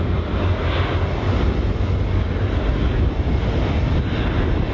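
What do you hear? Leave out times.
Embraer E190 airliner's two GE CF34 turbofan engines running steadily as the jet taxis, a continuous jet rush and whine.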